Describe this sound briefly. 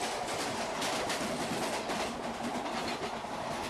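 Two trains passing each other at speed on adjacent tracks, heard from the open door of a moving coach: a loud, steady rush of wheels and wind with a rapid clickety-clack of wheels over rail joints.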